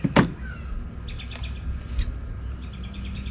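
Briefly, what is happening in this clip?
Songbirds singing in repeated trills over a steady low background hum, broken by a few sharp knocks.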